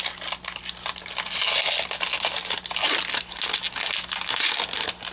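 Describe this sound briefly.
Trading-card pack wrapper being torn open and crinkled.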